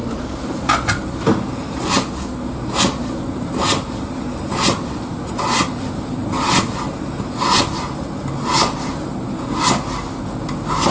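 Kitchen knife cutting a peeled potato into chunks on a cutting board: a short knock of the blade reaching the board about once a second, some fourteen cuts.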